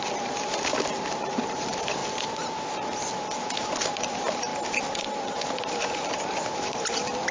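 Scattered small clicks, taps and gritty scrapes of gloved hands working a metal pipe and sand fill in the top of a terracotta chimney pot, over a faint steady tone.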